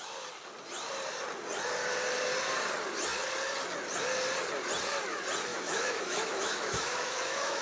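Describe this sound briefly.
Traxxas X-Maxx 8S RC monster truck's stock 1200 kV Velineon brushless motor and drivetrain whining, the pitch rising and falling over and over with the throttle as it drifts with its tyres spinning on ice and snow.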